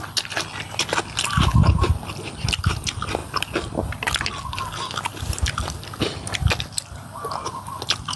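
Close-miked eating: chewing a mouthful of noodles, with many small wet mouth clicks and a brief low sound about one and a half seconds in.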